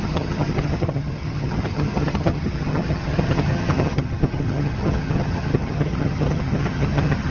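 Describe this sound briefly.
Steady wind noise buffeting the helmet-camera microphone on a BMW R 1200 GS Adventure cruising at highway speed, with the bike's flat-twin engine running underneath.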